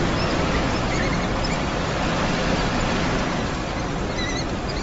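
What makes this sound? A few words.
animal calls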